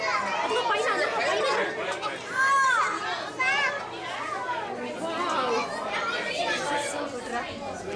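Several people talking at once, with children's high voices among them.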